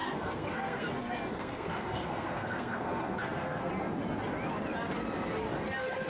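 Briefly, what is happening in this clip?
Narrow-gauge steam train running along, heard from an open-sided passenger coach: a continuous rumble and rattle of the cars on the track.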